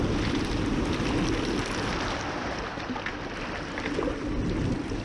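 Steady rushing of a waterfall pouring into a fast river, with spatters of falling water close by.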